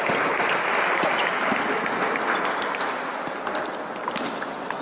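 Applause filling a large hall, easing off over the last couple of seconds. Sharp clicks of celluloid table tennis balls striking paddles and the table sound through it.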